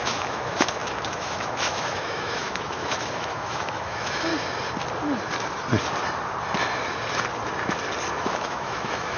footbridge, Hoo Peninsula, Kent, UK - Leaving Strood via Higham
Walking across planted fields and over the bridge, on to a bridleway parallel to the road on the other side. Note how an earth bank provides significant attenuation to traffic noise as the bridleway inclines downwards relative to the road.